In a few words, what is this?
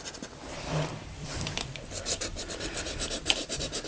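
marker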